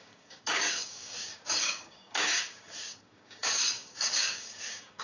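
Plastic spatula scraping around a non-stick kadai as roasted fennel seeds are scooped out and poured onto a steel plate, the dry seeds rustling and pattering. About six scoops, one every half second to a second.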